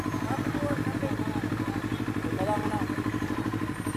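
CFMoto 400NK motorcycle's parallel-twin engine running steadily at low revs, its firing pulses coming fast and even. Faint voices are heard twice.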